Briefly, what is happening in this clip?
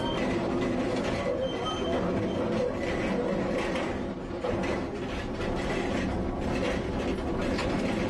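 Electric tram running on its track: a steady rumble of steel wheels on rail with faint clicks, and a few brief high wheel squeals.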